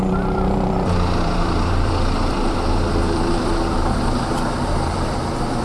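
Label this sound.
helicopter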